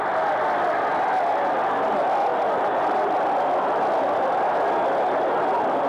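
Boxing arena crowd cheering and shouting in a steady, loud roar at a knockout.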